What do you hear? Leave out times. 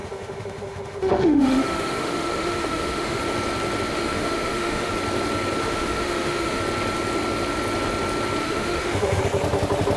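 Small electric motors of a homemade toy car-wash rig and its mini water pump whirring steadily, the sound shifting abruptly in level and pitch several times.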